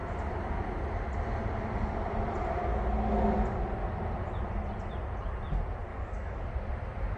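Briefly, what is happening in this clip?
Outdoor background.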